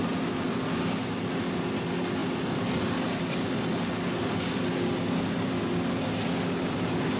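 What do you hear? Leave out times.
Steady machinery noise of a bottle conveyor line running through an in-line container leak tester: an even hiss with a constant low hum.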